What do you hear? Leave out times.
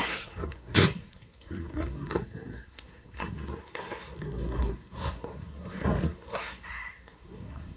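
Jamunapari breeding buck giving a series of low, rough grunts.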